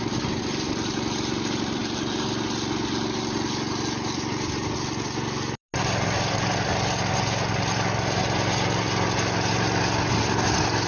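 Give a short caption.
Small tractor engine running steadily while pulling a multi-row corn seed planter.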